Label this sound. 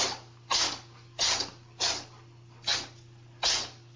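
cat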